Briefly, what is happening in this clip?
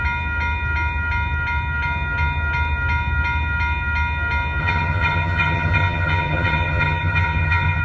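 Railroad grade-crossing warning bell that starts abruptly and rings continuously, warning of the approaching train. A low rumble runs underneath.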